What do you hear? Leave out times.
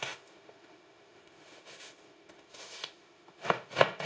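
Chef's knife chopping garlic cloves on a plastic cutting board.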